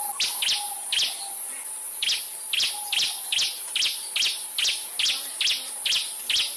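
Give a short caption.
Bar-winged prinia (ciblek) calling.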